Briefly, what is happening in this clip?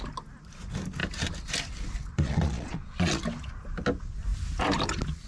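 A knife cutting mackerel into bait on a plastic bait board: irregular knocks and taps.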